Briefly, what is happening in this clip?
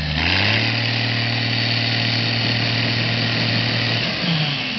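Coe self-propelled nut tree shaker working through an orchard.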